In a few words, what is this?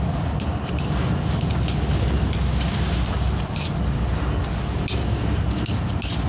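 knitting needles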